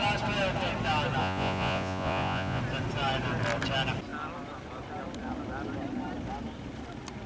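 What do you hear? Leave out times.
Indistinct chatter of several people talking over a steady low rumble.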